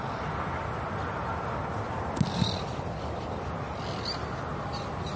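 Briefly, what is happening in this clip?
Three punts of an American football, each a sharp thump of the foot striking the ball.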